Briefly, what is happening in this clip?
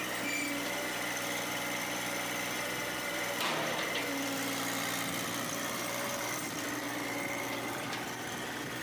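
Green compact tractor with front loader running steadily, its engine note shifting a couple of times as it works.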